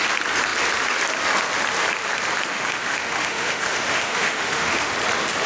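A large audience applauding, many hands clapping at once in a steady, sustained ovation.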